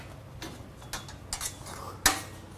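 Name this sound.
metal tools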